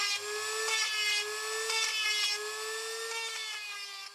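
Small electric engraving tool whining as it cuts into a tortoise's shell, its pitch wavering up and down as it bites. It stops shortly before the end.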